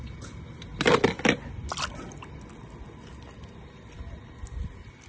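Swimming-pool water splashing and dripping, with a few short splashes between about one and two seconds in over a faint steady wash.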